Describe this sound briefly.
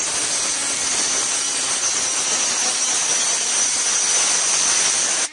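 Small high-speed rotary grinder with an abrasive disc grinding the head off a steel rivet holding the front lower ball joint of an MGF/MG TF, a steady high-pitched whine.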